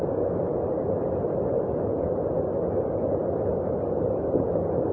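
Heavy rain falling steadily, an even rushing noise that neither builds nor fades.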